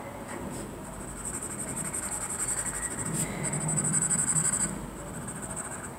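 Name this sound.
felt-tip pen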